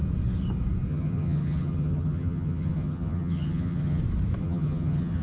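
Steady low outdoor rumble with a few faint short high chirps over it.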